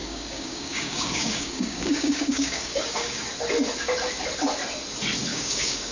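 A cat licking its fur, with wet tongue strokes; a quick run of several licks comes about one and a half seconds in, then single licks.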